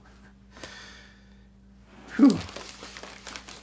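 A man's loud sighing 'whew' about two and a half seconds in, falling in pitch, followed by faint rustling and clicking of a plastic Blu-ray case being handled.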